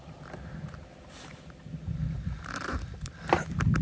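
Wind buffeting a handheld phone microphone, an uneven low rumble, with a few sharp clicks and knocks of handling near the end.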